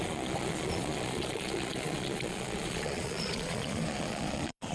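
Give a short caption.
Steady rushing of a fast-flowing stream.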